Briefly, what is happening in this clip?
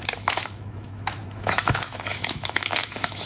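Unboxing handling noise: rustling and crinkling of tissue paper and foil bags, with scattered sharp clicks and taps as the box and parts are handled.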